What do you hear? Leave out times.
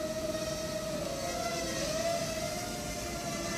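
Ryze Tello mini quadcopter flying.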